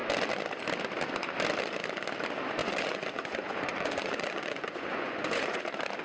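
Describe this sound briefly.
Fireworks display going off in a continuous barrage: dense crackling with many sharp cracks and pops in quick succession, loud and unbroken.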